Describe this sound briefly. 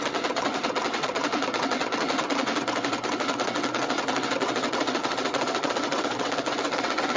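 A 7¼-inch gauge coal-fired live-steam Wren locomotive running along the track with a steady noise, heard from the footplate.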